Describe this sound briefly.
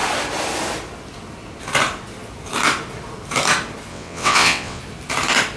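Scissors cutting through sequin fabric.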